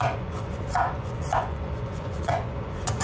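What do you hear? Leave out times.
Kitchen knife chopping on a wooden end-grain cutting board.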